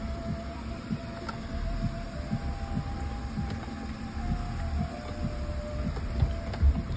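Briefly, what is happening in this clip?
Suzuki Jimny (JB43) crawling over rocks in a creek bed, heard from inside the cabin: a low engine rumble with frequent low knocks and bumps as the wheels climb over stones, and a thin whine that shifts in pitch.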